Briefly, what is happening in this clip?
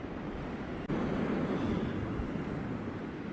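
Atlantic surf breaking and washing up a sandy beach, with wind buffeting the microphone in a low, uneven rumble.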